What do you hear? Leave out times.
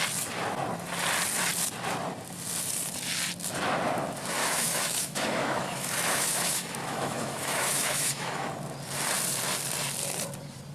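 Bare hands digging into and squeezing a pile of dry crumbled grey concrete, grit and dust. The result is continuous, irregular crunching, mixed with the hiss of grit pouring through the fingers.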